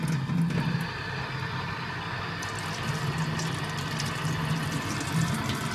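Tap water running steadily into a stainless-steel kitchen sink, splashing over hands held under the stream.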